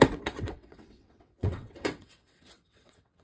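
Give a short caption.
Provo Craft Cuttlebug die-cutting machine being hand-cranked.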